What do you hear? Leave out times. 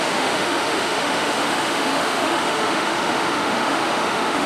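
DB Class 143 electric locomotive hauling a regional train slowly into the platform, a steady rushing train noise.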